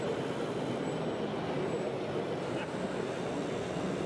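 Steady, even din of a large, busy exhibition hall, with no distinct event standing out.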